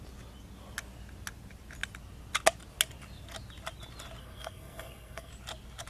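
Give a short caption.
Phillips screwdriver backing screws out of a plastic 30-amp RV plug: scattered light clicks and ticks of the tool and screws on the plastic.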